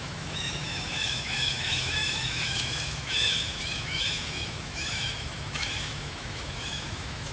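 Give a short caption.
Birds chirping.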